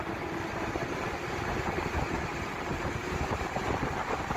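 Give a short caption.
Steady highway road noise and engine hum heard from inside a moving vehicle, with traffic alongside.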